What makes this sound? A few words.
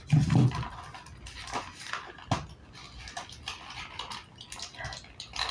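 plastic packet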